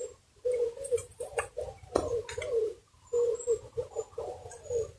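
A bird cooing in a string of short low notes, like a pigeon, with a couple of sharp clicks about one and two seconds in.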